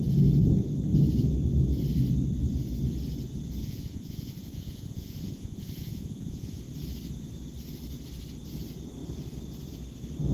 Soundscapes > Nature
STORM-Samsung Galaxy Smartphone, CU Thunderstorm, Crackle, Boom, Rumble, Distant Bugs Nicholas Judy TDC
Thunderstorm crackling, booming and rumbling with night insect noises.
crackle, bugs, night, noise, Phone-recording, insect, thunderstorm, rumble, thunder, boom